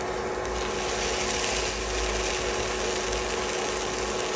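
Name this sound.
motor hum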